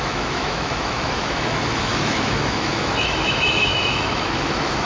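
Steady city traffic on a wet avenue: cars and buses running past on rain-soaked asphalt. A brief high-pitched squeal sounds a little past the middle.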